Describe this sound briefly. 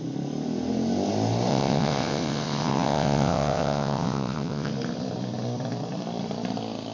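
125cc pit bike's single-cylinder four-stroke engine revving as it rides around, its pitch rising and falling with the throttle.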